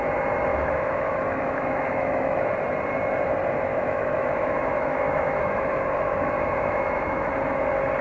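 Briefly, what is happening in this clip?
Handheld electric mixer running steadily, beating an agar-based mixture in a metal pot. Its motor gives an even, constant-pitched hum.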